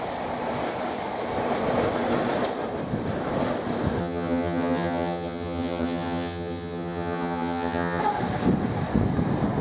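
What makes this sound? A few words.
freight train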